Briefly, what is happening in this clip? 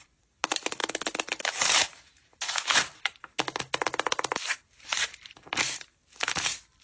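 Paper rustling and crinkling in bursts, broken by many rapid clicks and taps, as a handmade paper blind bag is handled and opened by fingers tipped with paper claw nails.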